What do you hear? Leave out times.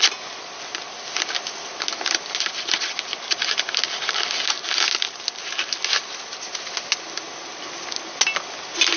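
Paper tea-bag sachet being torn open and crinkled.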